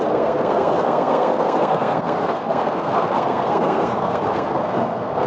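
Wind blowing across the microphone: a loud, steady rushing.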